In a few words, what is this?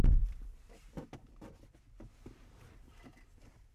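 car door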